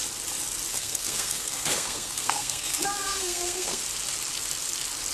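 Strips of marinated beef sizzling steadily in a stone-coated nonstick frying pan as they stir-fry over slow heat, turned with a spatula that knocks lightly against the pan a couple of times about two seconds in.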